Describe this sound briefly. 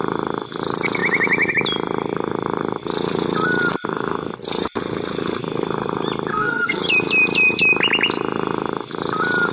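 A domestic cat purring steadily.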